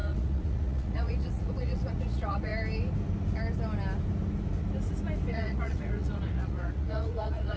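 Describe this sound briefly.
Steady low road and engine rumble inside a moving vehicle's cab climbing a mountain highway, with indistinct voices heard over it throughout.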